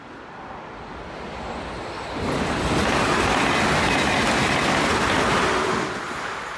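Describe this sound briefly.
An Arlanda Express X3 electric multiple unit passing by.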